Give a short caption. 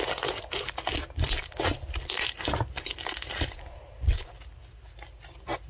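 Homemade slime squeezed and stretched by hand, giving a rapid run of wet clicks, pops and crackles.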